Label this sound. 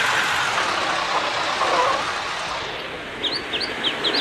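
bird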